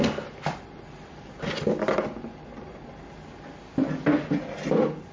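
Small gel polish bottles being handled on a table: scattered knocks and clinks in three short clusters, near the start, around two seconds in, and again near the end.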